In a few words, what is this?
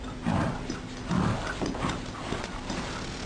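pet bed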